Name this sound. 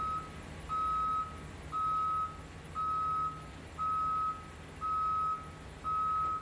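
forklift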